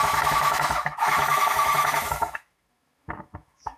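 Cordless drill-driver backing screws out of a plastic bucket cover, running in two bursts of about a second and a second and a half with a grinding rasp over its motor hum. A few light clicks follow near the end.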